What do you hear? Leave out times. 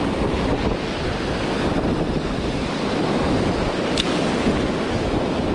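Wind buffeting the microphone over the steady wash of breaking surf.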